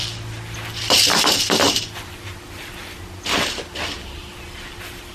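A plastic hula hoop set down on a sheet of cardboard, clattering in a quick cluster of three or four sharp knocks about a second in, with two softer knocks a couple of seconds later.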